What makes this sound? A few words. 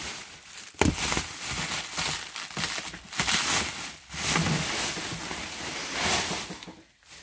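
plastic wrap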